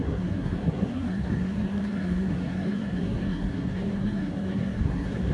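Honda GX35 35cc four-stroke engine on a small pontoon boat, running steadily at cruising speed with an even, unchanging note. About five seconds in, the engine's note is masked by water splashing against the pontoon.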